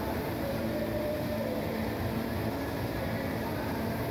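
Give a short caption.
Steady, even roar of workshop air equipment during spray-painting: a large drum fan and the compressed air feeding a paint spray gun.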